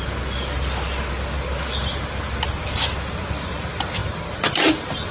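Knife cutting the husk off a young coconut on a wooden chopping block: faint scraping cuts and light clicks, then a sharp double knock about four and a half seconds in.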